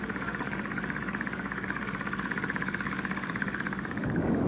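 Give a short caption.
Komatsu PC78US mini excavator running and digging.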